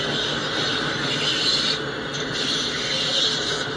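Freight train autorack cars rolling past: the steady rolling rumble and rattle of steel wheels on rail, with a hiss higher up that swells and fades every second or so.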